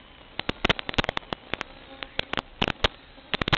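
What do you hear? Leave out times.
Audio channel of an analog FPV video receiver: a steady hum with a few faint tones.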